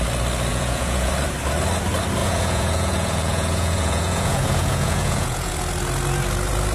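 Diesel farm tractor engine running hard under the load of a heavily loaded sugarcane trolley, its note shifting about one and a half seconds in and again about five seconds in.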